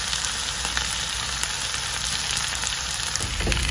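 Skin-on kobudai (Asian sheepshead wrasse) fillets and broccoli frying in olive oil and butter in a frying pan: a steady sizzle. A low rumble joins in about three and a half seconds in.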